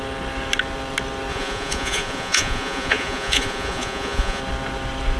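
Scattered sharp clicks and knocks of a tree climber's gear being handled at the trunk, the loudest about two and a half seconds in, over a steady hum.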